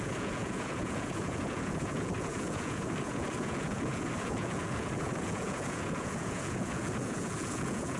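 Steady wind buffeting the microphone on a boat under way, over the low, even rumble of the boat's motor and water moving past.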